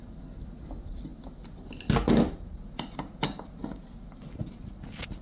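Hand-tool handling on an opened steam iron: a single louder knock about two seconds in, then small metallic clicks and scrapes as a screwdriver works a screw in the soleplate assembly.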